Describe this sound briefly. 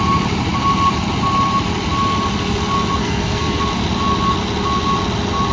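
Ambulance engine running at low speed as the vehicle manoeuvres.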